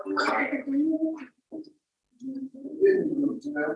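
Indistinct talking in two stretches, with a short pause between them.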